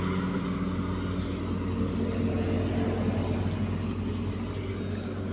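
Diesel engine of a motor grader running steadily as it levels soil, with the sound of highway traffic slowly fading away.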